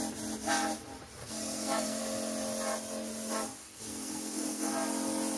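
Locomotive whistle blowing long, steady blasts, with two short breaks, over a background hiss.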